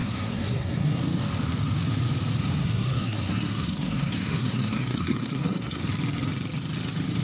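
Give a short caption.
Motorcycle engine running steadily while riding in dense traffic, mixed with road noise and the engines of the motorbikes and cars around it.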